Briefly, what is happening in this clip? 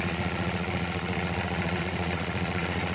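Bandsaw mill running steadily, its band blade cutting lengthwise through an old teak log.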